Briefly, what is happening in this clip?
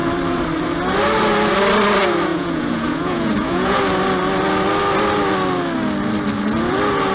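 ZMR250 mini quadcopter's DYS BE1806 brushless motors and propellers buzzing close to the onboard camera, the pitch rising and falling constantly as the throttle changes in flight.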